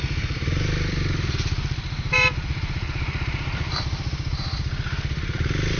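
KTM Duke 390's single-cylinder engine idling, a fast even thumping, with the other motorcycles running close by. A short horn beep comes about two and a half seconds in.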